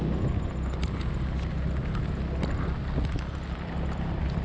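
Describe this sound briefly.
Automatic scooter engine running steadily while riding.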